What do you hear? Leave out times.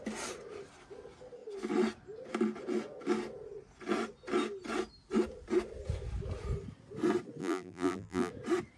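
Hand-sanding the bare wooden body of a viola with fine sandpaper as it is readied for the ground.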